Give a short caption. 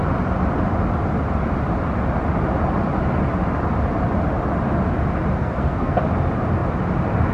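Steady outdoor rumble of distant traffic, an even hum with no distinct events.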